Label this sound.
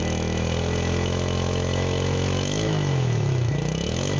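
motorcycle engine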